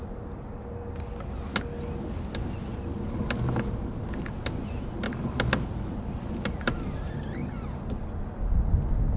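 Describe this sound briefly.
Fishing tackle and a plastic kayak being handled: scattered sharp clicks and knocks from the baitcasting rod and reel.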